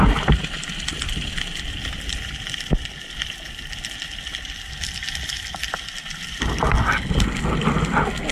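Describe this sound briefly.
Water rushing and gurgling around the camera in the sea, with irregular bubbling bursts.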